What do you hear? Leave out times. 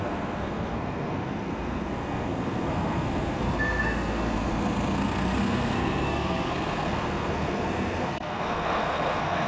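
Bus engines running with road traffic noise around them.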